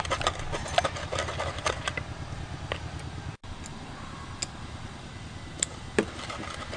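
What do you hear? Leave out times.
Wooden pestle grinding and tapping a wet sauce in a clay mortar.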